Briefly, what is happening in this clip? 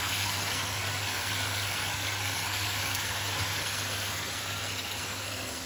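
Sliced capsicums sizzling in a frying pan, a steady hiss with a low hum underneath.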